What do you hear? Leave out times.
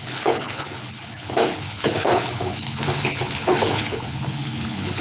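Wooden spatula stirring boiled chana dal (split Bengal gram) in a hot kadai: steady sizzling, with irregular scrapes and knocks of the spatula against the pan.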